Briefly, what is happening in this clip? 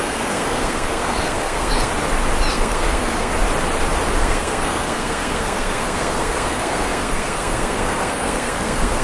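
Steady rushing of a mountain stream.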